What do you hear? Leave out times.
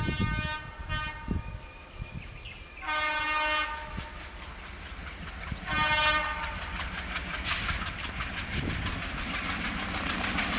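An Indian Railways WDG 3A diesel locomotive sounds its horn in a series of about six blasts as it approaches, the blasts coming closer together and louder.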